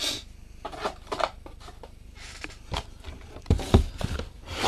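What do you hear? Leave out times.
Trading-card packaging being torn and crinkled open by hand.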